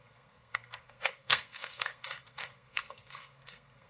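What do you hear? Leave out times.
A small aluminium LED flashlight being put back together: a single knock as the battery holder goes into the body.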